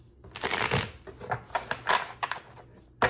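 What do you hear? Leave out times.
A tarot deck shuffled by hand.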